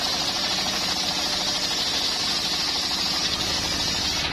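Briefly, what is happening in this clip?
A homemade engine-driven circular sawmill running. The blade spins with a high whine.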